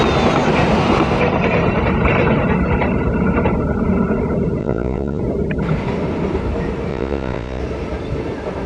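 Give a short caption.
Passenger train carriages rolling past, their wheels rumbling and clattering over the rails.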